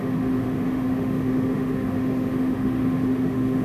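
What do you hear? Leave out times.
Steady background hum with one constant low tone and a faint hiss, unchanging throughout.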